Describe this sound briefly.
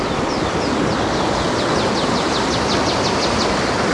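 Steady rush of a fast-flowing stream.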